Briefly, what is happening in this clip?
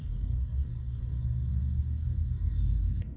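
A kayak paddle dipping and pulling through creek water.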